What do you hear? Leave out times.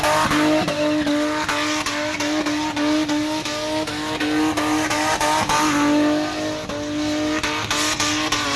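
Car doing a burnout, its engine held at high, steady revs while the rear tyres spin and smoke.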